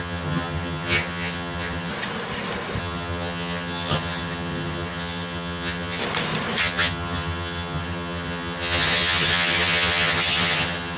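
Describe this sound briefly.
Carbonated soda in a plastic bottle fizzing with a crackling hiss, in two spells.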